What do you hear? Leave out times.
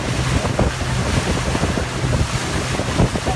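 Motorboat engine running with a low steady hum, under heavy wind buffeting the microphone and water splashing against the hull.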